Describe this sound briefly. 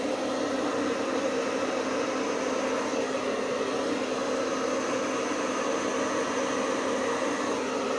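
Handheld hair dryer running steadily: a constant rush of air with a low motor hum, blowing wet pouring paint out across a canvas.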